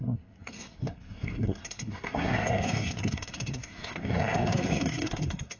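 Suffolk small petrol engine being cranked over repeatedly without firing: two rough mechanical cranking runs of about a second and a half, about two seconds apart, with a third starting at the end. The engine will not start.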